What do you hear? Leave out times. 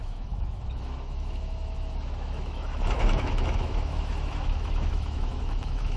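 A vehicle drives slowly, pulling an empty boat trailer up a launch ramp, with a steady low rumble and the trailer's frame creaking and rattling.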